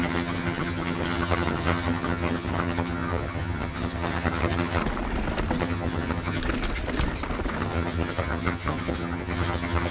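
Mountain bike riding down a dry dirt trail: knobby tyres rolling over dirt and rocks, with the bike's chain and parts rattling and clicking all the while, over a low wind rumble on the handlebar-mounted action camera's microphone.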